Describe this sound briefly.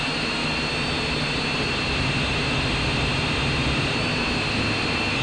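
Small camera drone's motors and propellers running steadily while it hovers, a continuous high whine over a low hum.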